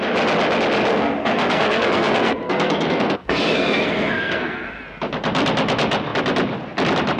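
Automatic weapons firing in long rapid bursts, a continuous rattle of shots with a brief break about halfway through, then a fast run of separate sharp shots near the end. A high wail falls in pitch about three and a half seconds in.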